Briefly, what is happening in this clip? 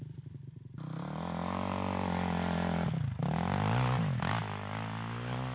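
Footsteps on a concrete garage floor.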